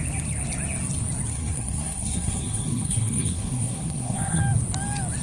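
Baby macaques crying with short, arched whimpering coo calls, several in quick succession near the end: the distress calls of young infants.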